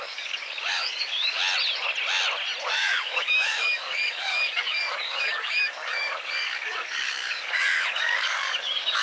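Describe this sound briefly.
Little grebe trilling.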